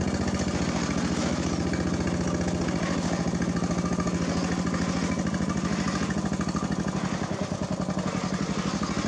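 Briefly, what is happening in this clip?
Engine of a pulley-swapped Craftsman LT1000 riding mower running steadily and loud as the mower crawls over rocks, easing off a little past the midpoint.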